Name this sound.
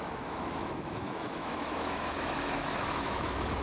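diesel train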